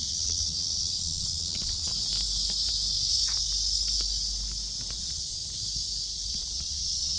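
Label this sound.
cicada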